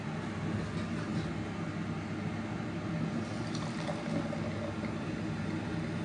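Sparkling wine poured from the bottle into a glass, a steady stream splashing into the glass as it fills with fizzing foam.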